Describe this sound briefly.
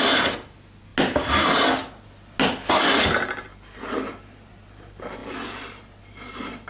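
Hand plane taking shavings off European oak.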